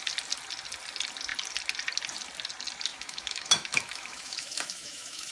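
Breaded northern pike pieces deep-frying in hot oil, a steady sizzle with dense crackling. A sharp click sounds a little past halfway, and the crackle thins toward the end.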